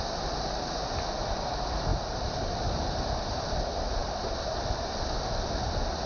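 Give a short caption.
Heavy hail and rain pelting down in a loud, dense, steady roar.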